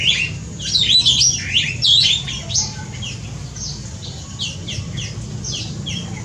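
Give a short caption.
Many aviary birds calling at once.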